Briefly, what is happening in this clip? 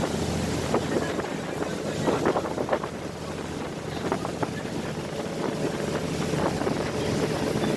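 Steady low drone of a boat's engine, with wind buffeting the microphone over the rush of water.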